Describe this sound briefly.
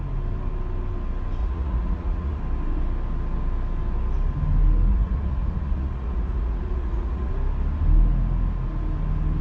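A public transport vehicle running, heard from inside the passenger cabin.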